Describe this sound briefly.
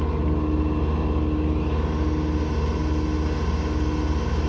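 Engine running steadily at full throttle with no load: an even, unchanging drone.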